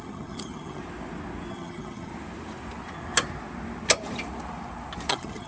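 A handful of sharp metal clicks and clanks, loudest about three and four seconds in, from the latch lever and rear access panel of a Case TR310 track loader being worked by hand, over a steady low rumble.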